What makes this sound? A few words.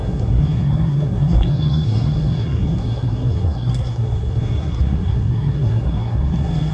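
engine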